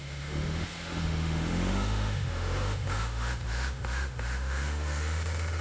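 Motorcycle engine revving hard and unevenly, its pitch climbing, dipping and climbing again, as the rear tyre spins for grip in slippery mud.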